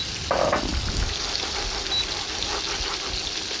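Steady sizzle of chicken cutlets frying in oil, with a wire whisk stirring a thick vegetable béchamel sauce in a pan beside them. There is a brief louder noise about half a second in.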